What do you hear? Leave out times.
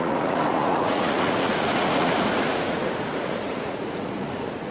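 Small surf breaking and washing up a sand beach.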